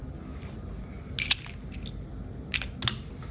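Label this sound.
plastic bag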